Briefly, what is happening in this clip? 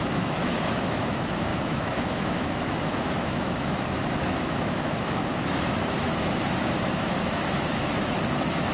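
River waterfall pouring over a rock ledge: a steady, unbroken rush of falling water.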